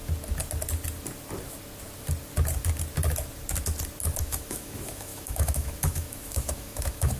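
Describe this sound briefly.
Typing on a computer keyboard.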